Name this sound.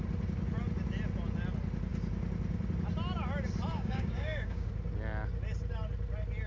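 UTV engine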